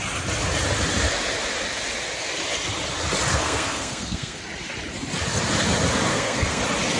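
Ocean surf breaking and washing up a sandy beach, swelling and easing, with wind buffeting the microphone.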